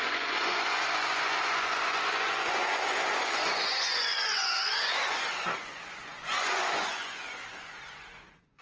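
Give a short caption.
Electric drill boring a hole into a masonry wall.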